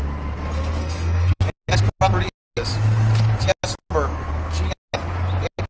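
Steady low rumble of a motor vehicle's engine running close by, with indistinct voices over it. The sound cuts out to silence for a moment several times.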